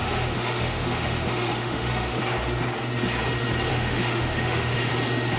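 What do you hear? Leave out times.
Small electric screw oil press running steadily with a constant low hum while it presses cacao nibs.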